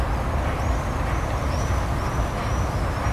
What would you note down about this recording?
Summer afternoon at Wisła river bank. You can hear the city sounds in the distance.